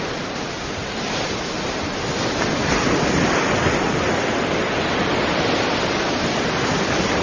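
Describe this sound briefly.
Sea waves breaking on a beach.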